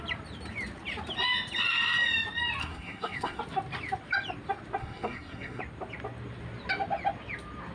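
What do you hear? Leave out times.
Bantam chickens clucking again and again.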